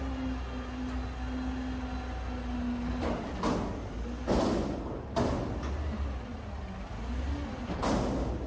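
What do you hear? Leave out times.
Front-loader garbage truck running with its diesel engine droning steadily while its hydraulics pick up a metal dumpster.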